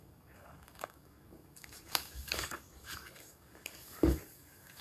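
Pages of a thick, glossy booklet being turned by hand: faint paper rustles and light ticks, then a soft, louder thump about four seconds in as a page is flipped over.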